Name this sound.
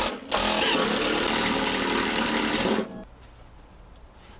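cordless drill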